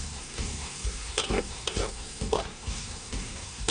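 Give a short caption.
Wide rice noodles with pork being stir-fried in a hot pan for pad see ew, sizzling steadily.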